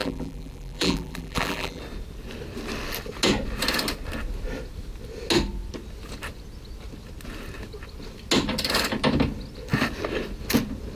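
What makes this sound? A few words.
wrench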